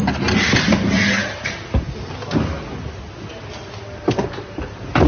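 Hard plastic body panels of a JC304 ride-on car being handled, with scrapes and knocks and two louder sharp knocks about four and five seconds in.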